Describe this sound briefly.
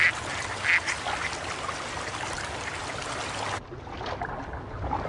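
Ducks quacking.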